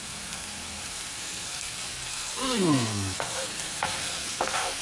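Beef liver, jiló and onion frying in a hot pan with a steady sizzle, stirred with a wooden spoon that knocks and scrapes a few times near the end. A brief falling vocal sound comes about halfway through.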